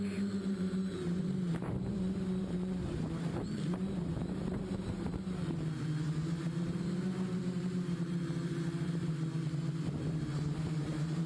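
Quadcopter's four brushless outrunner motors (MT2208 1100 kV) and Gemfan propellers humming steadily, heard from a camera mounted on the frame. The pitch wavers with throttle changes and settles a little lower about five and a half seconds in.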